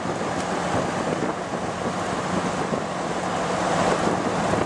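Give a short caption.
Wind and road noise inside a 1978 Triumph Spitfire 1500 driving at a steady speed, with its carburettors freshly set and its four-cylinder engine running as a steady low hum underneath.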